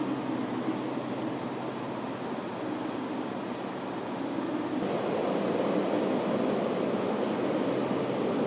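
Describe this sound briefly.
JR Hokkaido DE15 diesel locomotive's engine running at a steady hum and rumble.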